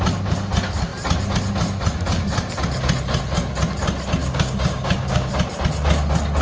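Engine of a truck-mounted water-well drilling rig running steadily, with a rapid, even clatter over its low note.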